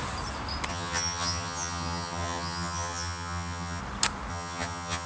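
Outdoor ambience: a steady low rumble of distant road traffic, with faint small-bird chirps from about a second and a half to two and a half seconds in. A few short sharp clicks come through, the loudest near the end.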